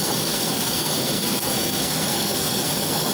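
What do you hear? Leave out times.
Pot of beef and pork sinigang broth at a full rolling boil: steady bubbling.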